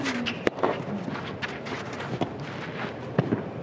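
Hushed tennis stadium crowd between points, with a few sharp taps of a tennis ball, the loudest just under half a second in, against a low murmur.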